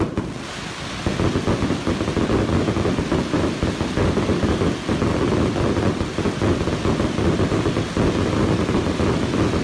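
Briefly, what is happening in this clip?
Fireworks barrage.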